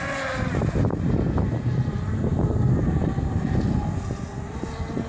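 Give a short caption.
Electric RC race boat's motor and propeller whining across the water, its pitch rising and falling with the throttle.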